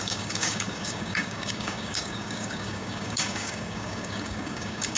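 Eating sounds from chicken and rice eaten by hand: scattered sharp smacks and clicks, about half a dozen, the loudest a little over a second in and just over three seconds in, over a faint steady background.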